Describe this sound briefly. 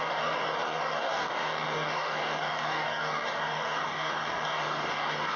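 Miniature railway locomotive running steadily with a constant engine hum as the train moves along the track.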